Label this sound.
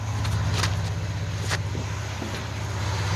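engine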